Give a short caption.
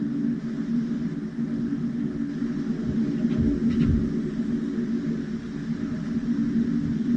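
Steady low engine rumble that grows gradually louder.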